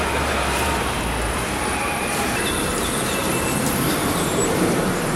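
Steady outdoor background noise with a low hum that stops about one and a half seconds in, and a few faint high chirps later on.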